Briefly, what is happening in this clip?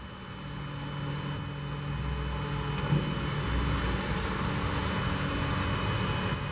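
Hino 338 truck's diesel engine running and powering the hydraulics of a Pac-Mac KB20H knuckle-boom grapple while the boom and bucket are raised.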